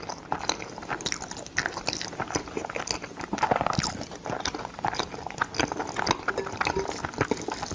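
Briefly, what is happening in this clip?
Close-miked wet chewing and mouth smacks of a mouthful of mixed rice: a dense run of irregular clicks. A spoon stirs through the rice in a glass bowl at times.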